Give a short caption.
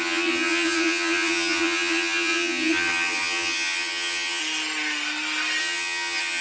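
Handheld rotary tool running at high speed, its cut-off wheel grinding through a metal rod: a steady whine with gritty cutting noise.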